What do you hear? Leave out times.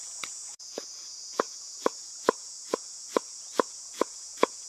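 Steady high-pitched insect chorus.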